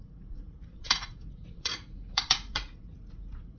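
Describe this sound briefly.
Metal spoon and fork clinking against a plate while eating: about six sharp clicks spread out.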